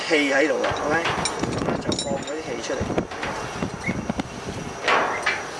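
Climbing rope and metal abseiling hardware being handled, with scattered short clicks and rustles and a sharper rustle about four and a half seconds in. A voice is heard briefly at the start.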